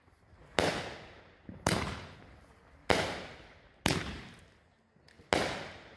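Aerial fireworks bursting overhead: about seven sharp reports, a little over a second apart, each fading away over about a second.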